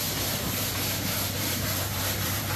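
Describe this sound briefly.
A hand scrub brush rubbing against a hard painted surface: faint, steady scrubbing, over a low steady hum.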